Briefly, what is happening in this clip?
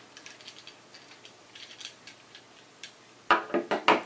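Light clicks of small brass CO2-regulator fittings being handled.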